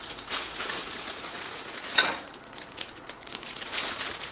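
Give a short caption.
Crinkly plastic bag of bean sprouts crackling and rustling as it is handled, in irregular bursts.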